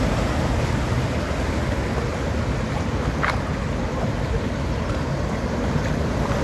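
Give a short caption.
Floodwater covering a street, with cars driving through it and throwing up spray: a steady wash of water noise.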